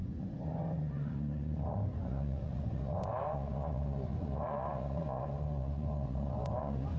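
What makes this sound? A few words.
race car engine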